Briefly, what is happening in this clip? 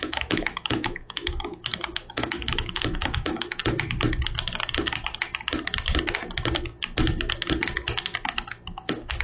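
Fast, continuous typing on a Freebird 60 60% mechanical keyboard fitted with JWK Black linear switches, its tray mount modded into a gasket-style mount.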